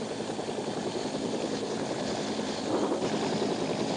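Bell UH-1 Huey helicopter flying, its rotor beating in a fast, steady chop. The sound gets a little louder about three seconds in.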